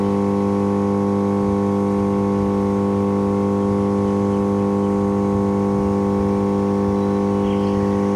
Morasko, campus of UAM univeristy - power station
recorded at the door of a power station. coarse buzz of a transformer. bird chirps echoing of a wall of a nearby building.
Poznan, Poland